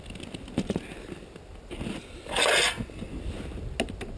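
Handling noises from screwdriver work on a snowmobile's handlebar brake master cylinder cover: a few light clicks, and about two and a half seconds in a louder rasp lasting about half a second.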